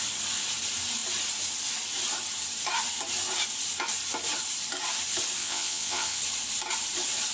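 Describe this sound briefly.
Baby corn frying in a thick sauce in a non-stick pan, giving a steady sizzle. Throughout, a slotted steel spatula stirs and tosses the pieces, scraping and clicking against the pan at an uneven pace.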